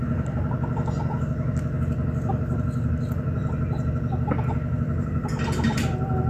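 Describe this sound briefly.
A steady engine-like mechanical hum with several fixed pitches, and faint scattered clicks over it.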